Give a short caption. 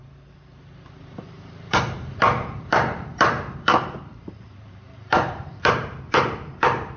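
Wooden mallet striking a steel chisel to chop a mortise slot in a wooden board.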